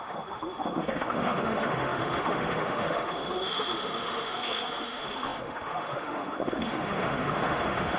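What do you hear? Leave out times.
Scuba regulator breathing underwater.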